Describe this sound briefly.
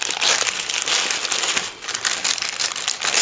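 Purple tissue paper wrapping a package crinkling irregularly as fingers peel off its sealing sticker and pull the paper open.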